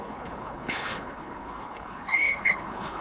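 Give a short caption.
Hand saw cutting wood: a quick run of about six short rasping strokes.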